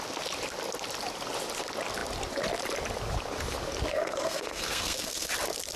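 Fire hose being handled as it drains: irregular rustling and scattered knocks, with low rumbling and a little gurgling of water.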